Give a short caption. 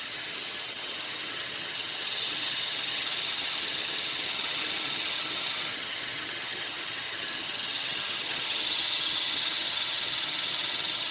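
Belt grinder running, its abrasive belt sanding the wooden scales of a knife handle: a steady motor hum under a hiss that swells and eases as the handle is pressed to the belt.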